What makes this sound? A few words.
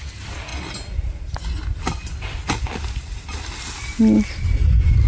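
hoe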